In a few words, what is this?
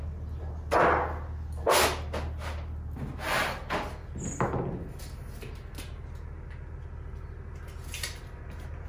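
sheet metal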